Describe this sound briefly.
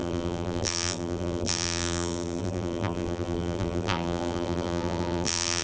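Hydraulic trap hauler pulling in a sablefish trap line, running with a steady mechanical whine.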